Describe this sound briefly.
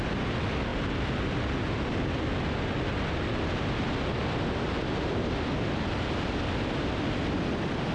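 Wind rushing over the microphone on an Aprilia RS660 at track speed, with its parallel-twin engine running underneath.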